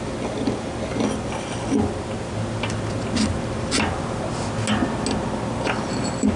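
Steel cassette cogs and spacers being fitted by hand onto a rear hub's freehub body: irregular light metallic clicks and clinks, about a dozen, the sharpest one about two seconds in.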